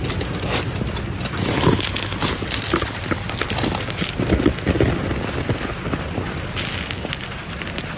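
Lost-foam aluminium pour: molten aluminium pouring onto a buried foam pattern, which burns and vaporizes with irregular crackling and sharp pops, thickest through the middle.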